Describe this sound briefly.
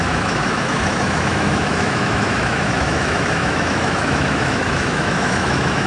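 Farm tractor's diesel engine running steadily at idle.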